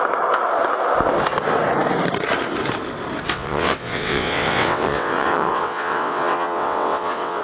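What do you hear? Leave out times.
Skateboard wheels rolling on rough concrete, a continuous rumbling roll, broken by occasional sharp clacks of the board's tail and landings.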